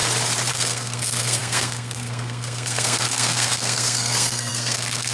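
Plastic packaging bags crinkling and rustling as they are handled, with a few brief high squeaks about four seconds in.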